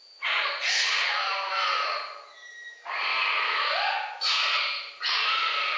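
A string of rough animal calls, each about a second long, coming one after another with short gaps. One call near the middle ends in a short rising tone.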